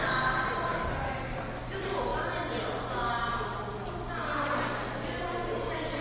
青蛙ㄚ 婆的家, 桃米里, Puli Township - Bird calls
In the morning, Bird calls
Nantou County, Puli Township, 桃米巷11-3號, 17 September 2015, 05:40